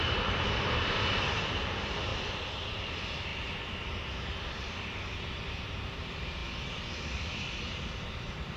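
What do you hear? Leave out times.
Turbofan engines of a twin rear-engined business jet during its landing rollout.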